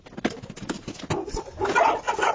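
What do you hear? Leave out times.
Plastic pet transport crates being handled and assembled: irregular clicks, knocks and plastic rattles.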